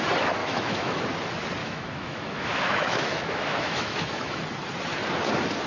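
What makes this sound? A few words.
sea water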